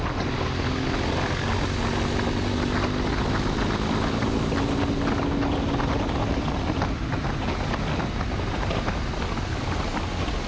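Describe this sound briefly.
BMW R1150 GS Adventure's boxer twin engine running as the motorcycle rides along, under heavy wind rush on the microphone. The engine note rises and falls with speed.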